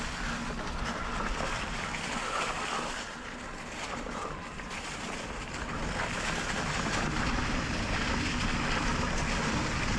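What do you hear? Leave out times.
Wind buffeting a helmet-mounted action camera's microphone, mixed with the rumble of mountain bike tyres rolling over a dirt trail, with a steady low hum underneath. The noise swells and eases with speed.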